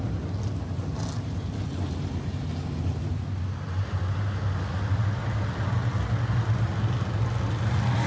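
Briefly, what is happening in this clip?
A field of dirt-track modified race cars running at racing speed, their V8 engines loud throughout.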